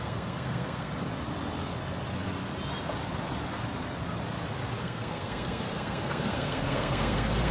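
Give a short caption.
Road traffic: motorcycles and cars passing one after another, engines running steadily.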